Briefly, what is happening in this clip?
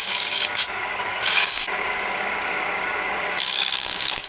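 Wood lathe running with a turning gouge cutting into a spinning, out-of-round wood blank: a rough, scraping cut over the motor's steady hum, broken by short pauses as the blank is trued round.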